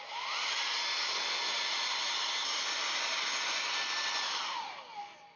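Handheld hair dryer switched on: its motor whine rises quickly to a steady pitch over the rush of blown air, runs for about four seconds, then is switched off and winds down, the whine falling as the air noise fades. It is drying art masking fluid on watercolour paper.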